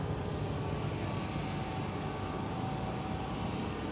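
Steady low rumble of a running engine, with a faint steady tone above it.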